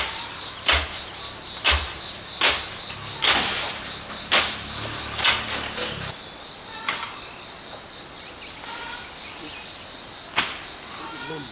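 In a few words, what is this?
strikes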